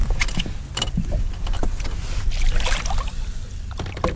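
Water lapping against a fiberglass boat hull over a steady low rumble, with scattered short knocks and clicks.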